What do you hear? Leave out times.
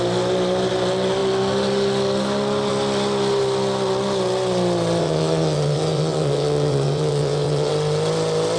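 Turbocharged diesel engine of a Dodge Ram pickup at full throttle, pulling a weighted sled. The engine note holds high and steady with a slight waver for most of the pull.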